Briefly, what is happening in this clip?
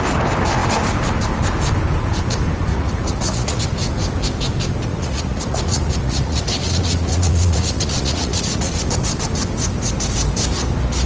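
Small bristle brush working oil paint into a canvas: a quick run of light, scratchy dabs and drags.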